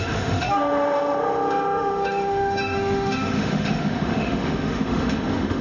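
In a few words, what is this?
passenger train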